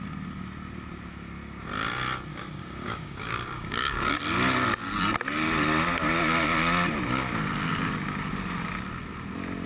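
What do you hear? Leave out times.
Motocross bike engine heard from on board while riding, its revs rising and falling repeatedly through the throttle and gear changes.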